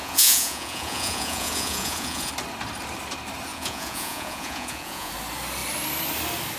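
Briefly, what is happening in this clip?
Diesel Autocar ACX garbage truck with a McNeilus ZR automated side-loader running while its arm grabs, lifts and dumps wheeled carts. Several sharp bangs come from the carts and arm.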